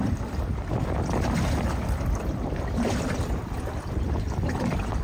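Wind rumbling and buffeting on the microphone aboard an open aluminium skiff, with faint scrapes and knocks from a knife working a salmon on a wooden cutting board.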